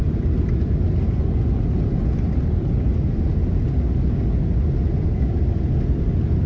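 Steady, loud low rumble of an airliner's cabin noise, heavy in the bass and unchanging.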